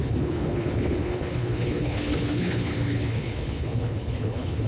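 Railway diesel engine running with a steady low rumble.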